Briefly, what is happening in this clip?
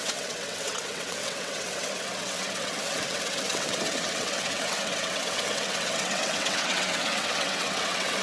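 Four-row combine harvester's engine and cutting and threshing machinery running steadily while it harvests lodged rice. It grows steadily louder as it approaches.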